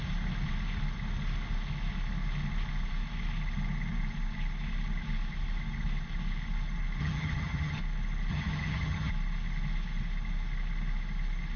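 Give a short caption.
Harley-Davidson Dyna Fat Bob's V-twin engine running steadily on the move, with wind and road noise on the microphone.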